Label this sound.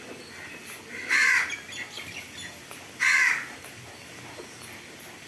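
crow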